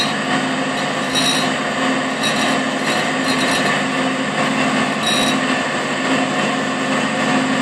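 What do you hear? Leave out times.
Russian-made clone of a Cincinnati No. 2 tool and cutter grinder running with a steady hum while its wheel grinds the flutes of a worn end mill.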